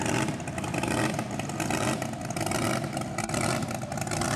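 Racing hydroplane's engine running hard at speed, a loud, rough, continuous noise.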